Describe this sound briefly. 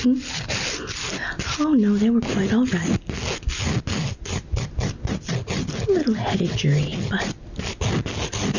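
Nail file scraping across fingernails in quick, repeated strokes, close to the microphone: the filing stage of a manicure, before buffing.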